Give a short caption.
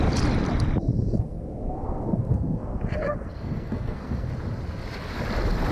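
Sea water splashing and sloshing right at the camera at the surface.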